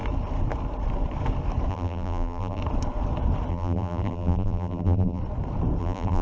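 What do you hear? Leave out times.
Wind buffeting the microphone of a camera riding on a moving mountain bike, over the steady hiss and rumble of the tyres on a dirt track.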